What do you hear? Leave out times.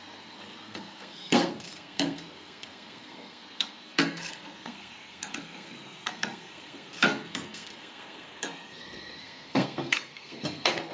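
Irregular metallic clinks and knocks of a ratchet wrench and spanner working the flange bolts of a Tokico 2-inch flow meter's housing.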